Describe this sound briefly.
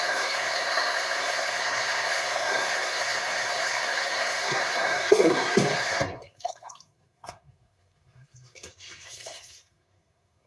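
Kitchen mixer tap turned on full, water pouring steadily into the sink as a plastic bowl is rinsed under it.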